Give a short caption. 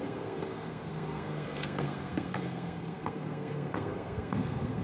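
Basketball bouncing on an outdoor concrete court: a handful of sharp, irregularly spaced smacks over a steady background hum.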